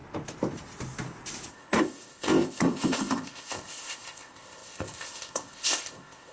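Plastic wheeled trash bin being opened and rummaged: a sharp bang about one and a half seconds in as the lid goes up, then a burst of clattering and rustling as hands dig inside the bin, with another knock near the end.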